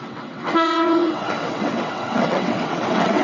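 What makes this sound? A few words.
electric train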